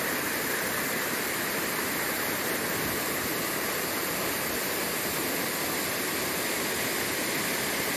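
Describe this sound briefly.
River rapids.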